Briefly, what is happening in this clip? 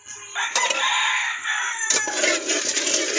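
Chickens close by.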